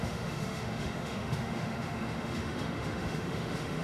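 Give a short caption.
Amtrak Amfleet passenger cars rolling past: a steady rumble of steel wheels on rail, with scattered clicks as the wheels cross rail joints.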